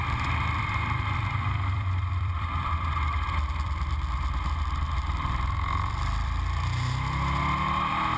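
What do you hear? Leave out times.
Aprilia RSV 1000's V-twin engine with aftermarket Arrow silencers running under way. The engine note drops off.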